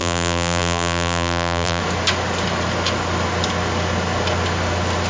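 Model freight train rolling slowly through yard trackwork over a steady low hum, with scattered light clicks of the cars' wheels on the rail, one sharper click about two seconds in.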